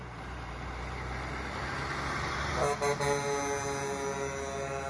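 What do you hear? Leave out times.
A diesel semi truck pulling a tank trailer drives past, its engine sound building as it nears.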